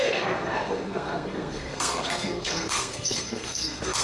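Several sharp knocks of a sepak takraw ball being kicked during a rally, one right at the start and a cluster in the second half, over faint chatter of onlookers.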